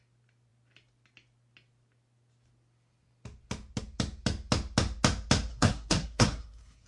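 A screwdriver handle rapping a flat-ended punch against the end of a Shimano Bantam Curado CU-200 baitcasting reel's spool shaft: about four sharp metal taps a second for nearly four seconds, then one more tap near the end. The taps are meant to drive out a spool that feels seized in its bearing from years of grime.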